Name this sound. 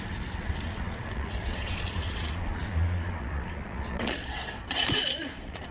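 tyre bar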